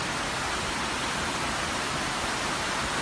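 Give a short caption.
Steady rush of running water in a cave, an even hiss with no breaks.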